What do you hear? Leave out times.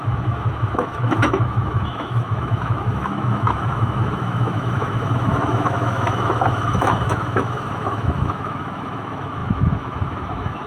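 Hard plastic parts of a toy ride-on car clicking and knocking as they are handled and pressed together while its wheels and axle caps are fitted.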